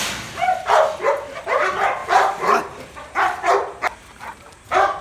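A dog barking in a quick series of short, fairly high-pitched barks, about nine in all.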